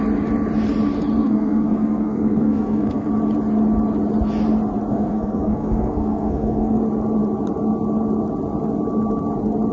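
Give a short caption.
Distant jet airliner taxiing, its engines at idle giving a steady low hum.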